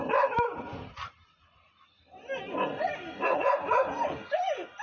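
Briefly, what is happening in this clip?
Dogs barking and yelping in bursts at monkeys.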